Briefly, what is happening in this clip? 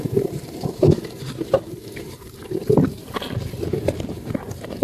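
Soaked, mushy Nuvo Red soap squeezed and kneaded by hand in thick lather: irregular wet squelches and crackling foam.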